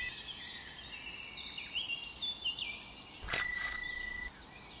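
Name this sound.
bicycle bell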